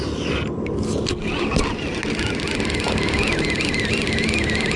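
Baitcasting rod and reel being worked: two sharp clicks about half a second apart, then a faint steady whirring with fine rapid ticking as the reel is cranked.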